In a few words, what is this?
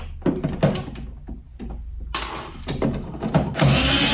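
electric screwdriver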